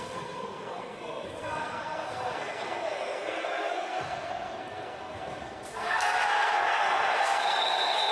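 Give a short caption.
Futsal match in an echoing indoor sports hall: players shouting to each other, with the ball thudding and being kicked on the hard court floor.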